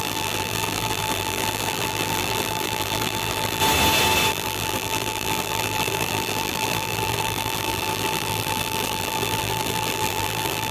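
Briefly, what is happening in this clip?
Steady machinery drone with a high, steady whine from the powered equipment running a C-17's landing gear swing.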